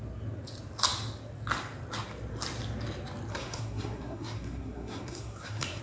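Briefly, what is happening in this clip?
A person chewing a mouthful of soft fried potato, egg and rice, with irregular wet mouth clicks and smacks.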